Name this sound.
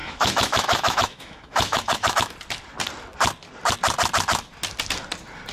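airsoft gun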